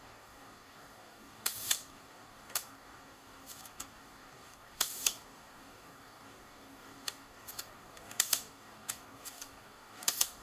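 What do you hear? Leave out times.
Compur leaf shutter of a vintage Rolleicord twin-lens reflex being cocked and fired by hand.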